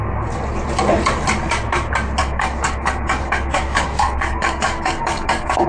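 Eggs and oil being beaten by hand in a steel bowl, the utensil clicking rapidly against the bowl's side at about four to five strokes a second, starting about a second in, with a few louder knocks near the end.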